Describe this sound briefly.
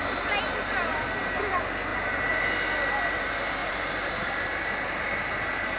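Jet engine of a jet-powered school bus running with a steady high whine. It is lit into three loud rumbling afterburner blasts.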